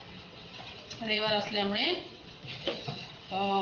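A woman's voice in two short stretches, one in the middle and one near the end, over a faint steady hiss.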